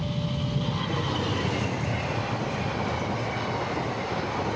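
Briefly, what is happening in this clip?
Level-crossing warning signal sounding repeated tones on two pitches over a low rumble.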